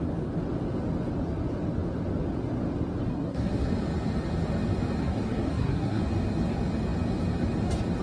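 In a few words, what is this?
airliner cabin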